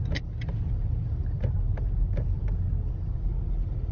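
Car running and rolling along, heard from inside the cabin as a steady low rumble of engine and tyres, with a few scattered sharp clicks in the first three seconds.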